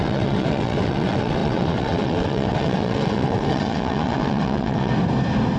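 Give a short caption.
Steady jet engine noise from an EVA Air twin-engine airliner as it rolls along the runway, watched from across the airfield.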